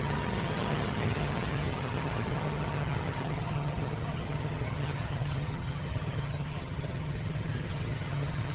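Busy street traffic passing close by: a steady stream of motor scooters and cars, with a small truck, engines running and tyres on the road. The low engine hum grows stronger over the second half.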